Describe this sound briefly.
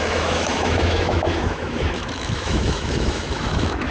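Mountain bike riding over rough ground, heard from a phone mounted on the handlebars.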